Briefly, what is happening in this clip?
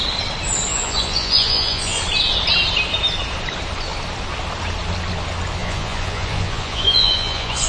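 High bird chirps and calls coming in several bursts, about four clusters, over a steady low outdoor background noise.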